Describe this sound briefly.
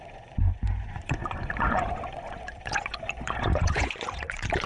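Water gurgling and sloshing around a camera held underwater beside a boat's hull.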